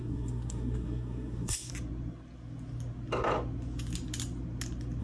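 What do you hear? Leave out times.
Flush-cut side cutters snipping a wire close to the hall sensor board on a Schwintek motor.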